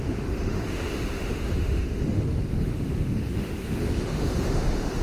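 Wind rumbling on the microphone over the steady wash of small waves breaking on a sandy beach.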